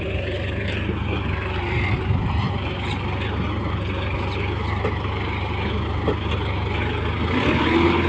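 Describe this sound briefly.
Farm tractor engine running steadily as it pulls a bed-shaping implement through the soil.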